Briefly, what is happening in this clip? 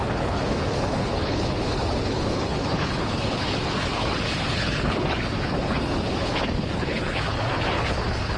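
Motorcycle engine running steadily at cruising speed, mostly buried under heavy wind rush on the camera microphone.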